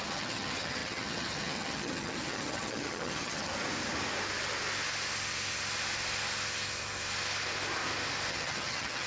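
High-pressure car wash wand spraying water onto a car body, a steady hiss of the jet, with a steady low hum underneath.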